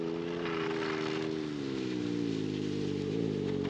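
Snowmobile engine running steadily, its note sagging slowly in pitch after about two seconds as the machine slows.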